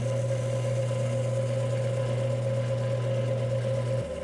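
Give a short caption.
JET wood lathe running steadily with a motor hum and whine while a micro-mesh pad dry-sands the spinning cherry bowl.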